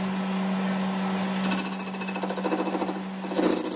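Metal lathe running with a steady hum as its chuck spins a metal flange. About one and a half seconds in, the cutting tool bites the face, giving a rapid rattle with a high ringing tone. It eases off and bites again, louder, near the end.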